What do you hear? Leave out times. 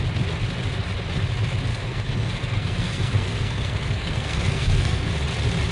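Heavy rain falling on a car's roof and windscreen, heard from inside the moving car over a steady low road rumble.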